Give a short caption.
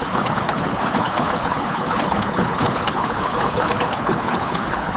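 Miniature-railway passenger carriages rolling past on the track: a steady rumble of small steel wheels on rail with a rapid, continuous clatter of clicks from wheels passing over rail joints.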